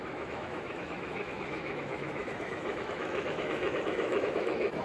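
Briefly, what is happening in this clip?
O scale model freight trains rolling past close by.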